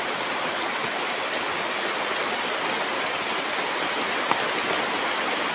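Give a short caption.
Heavy rain falling steadily, heard from under a tarpaulin shelter: an even hiss with scattered sharper drop taps.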